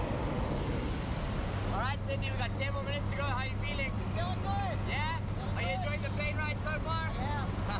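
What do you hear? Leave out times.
Jump plane in flight: a steady rushing noise.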